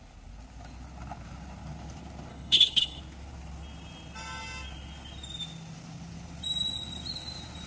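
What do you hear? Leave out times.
Street traffic with a motor grader's diesel engine running as a steady low rumble, and vehicle horns tooting several times.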